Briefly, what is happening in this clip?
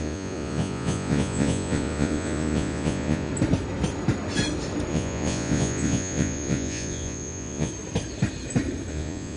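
TGV Atlantique high-speed electric train, two coupled sets, passing close by.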